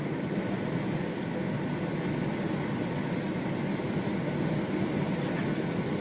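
Steady cabin noise inside a Boeing 757-200 on approach: the rumble of the engines and the airflow heard through the fuselage from a window seat beside the engine.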